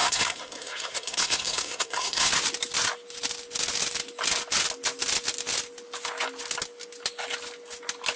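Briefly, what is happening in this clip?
Cardboard box and packaging being opened and unwrapped, sped up, so the rustling, crackles and sharp snaps and taps come quickly one after another. A faint steady hum runs underneath.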